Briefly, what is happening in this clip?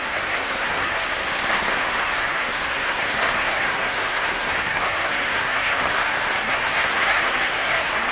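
Creek water rushing steadily over shallow, rippling stretches of a rocky streambed.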